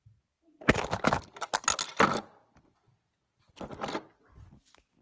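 Handling noise: a clatter of sharp knocks and scraping rubs as the recording device is picked up and moved, then a second shorter burst of knocking about three and a half seconds in.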